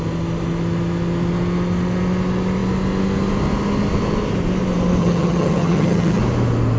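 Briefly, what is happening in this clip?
Honda CB650F's inline-four engine running at road speed under heavy wind rush on the microphone.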